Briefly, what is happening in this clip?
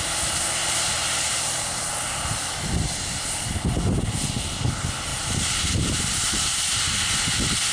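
Tractor-mounted 200-litre air-blast orchard sprayer running: its large axial fan blows a steady rush of air and mist over the tractor's engine, with irregular low buffeting throughout.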